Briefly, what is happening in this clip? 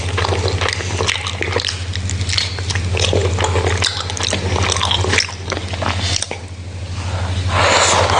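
Close-miked eating sounds of a woman eating rice and side dishes with her hands.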